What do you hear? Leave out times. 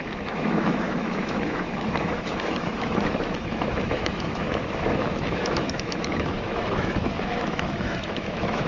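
Wind rushing over the camera microphone and tyres running over a dry dirt trail as an electric mountain bike rolls downhill, with the bike rattling and ticking over small bumps throughout.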